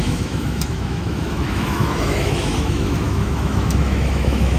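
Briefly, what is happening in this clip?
Urban street traffic.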